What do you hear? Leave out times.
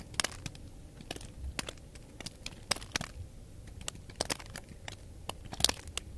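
Sparse, irregular faint ticks and crackles.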